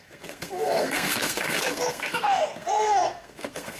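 Baby laughing in several high-pitched bursts, with pitch rising and falling in each burst.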